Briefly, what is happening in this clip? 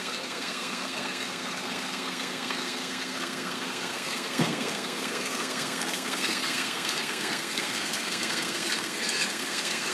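A corrugated-box one-side gluing machine running steadily: a dense mechanical clatter over a steady hum as flat cardboard blanks feed through its belts.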